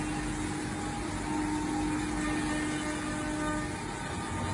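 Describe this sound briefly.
Selexx Pal CNC router running: a loud, steady machine noise with a steady hum-like tone over it as the spindle head and gantry travel over the table.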